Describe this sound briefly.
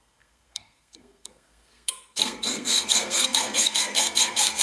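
Workshop machining.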